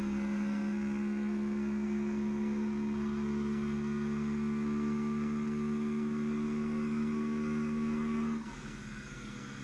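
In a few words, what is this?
UTV engine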